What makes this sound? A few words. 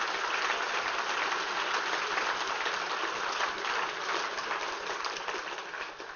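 applause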